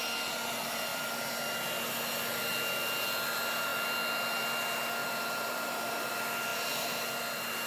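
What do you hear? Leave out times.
Corded electric leaf blower running steadily, a rush of air with a steady motor whine, as it blows water off a freshly washed motorcycle.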